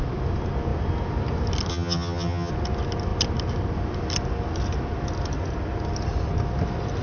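Steady rumble of wind on a head-mounted camera's microphone high on a building face, with a run of light metallic clinks from rope-access carabiners and harness hardware between about one and four and a half seconds in.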